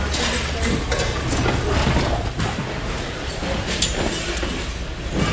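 Plastic shopping cart being handled and rolled on a concrete floor: a steady rumble of its wheels, with rattles and clicks from its wire fold-down seat and one sharp click about four seconds in.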